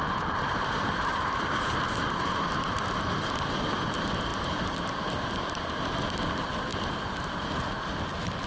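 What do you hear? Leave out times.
Motorcycle riding in the rain: a steady rush of wind on the microphone and wet-road spray, with small ticks of raindrops hitting the microphone.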